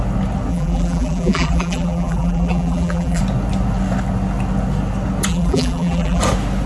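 Mouth sounds of eating corn on the cob and seafood: faint chewing with two sharp clicks, about a second in and, louder, about five seconds in, over a steady low hum.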